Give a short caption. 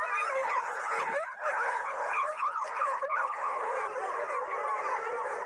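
A pack of young hounds (bluetick and redbone coonhounds, black and tans and beagle mixes) baying, howling and yipping all at once, many overlapping voices rising and falling in a continuous chorus.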